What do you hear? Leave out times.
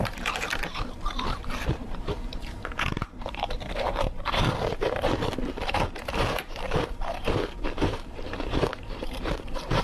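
Shaped pieces of ice being bitten and chewed close to a clip-on microphone: a steady run of sharp, irregular crunches and crackles as the ice breaks between the teeth.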